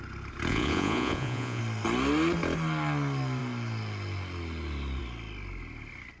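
Straight-piped, turbocharged Ford EcoBoost engine swapped into a Toyota Celica, blipped twice about a second apart from a low idle, then the revs falling slowly back down with a high whine trailing off.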